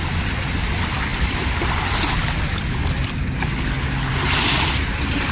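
Small sea waves lapping and washing onto a sandy shore: a steady hiss of water that swells about four and a half seconds in, over a constant low rumble.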